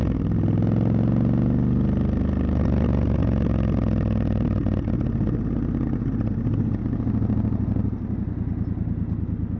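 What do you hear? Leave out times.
Triumph Scrambler 1200 XC's parallel-twin engine, recorded raw from the bike.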